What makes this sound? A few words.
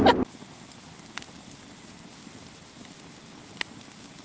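campfire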